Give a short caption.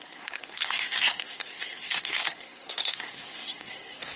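Close handling noise of fishing tackle being worked on.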